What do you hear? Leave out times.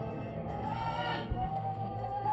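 Distant voices of players and spectators at a softball field, calling out and chattering, with a few long drawn-out calls.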